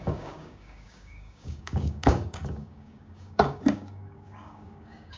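Raw minced meat being kneaded by gloved hands in an enamel basin: wet squelches and slaps, with heavy thumps about two and three and a half seconds in.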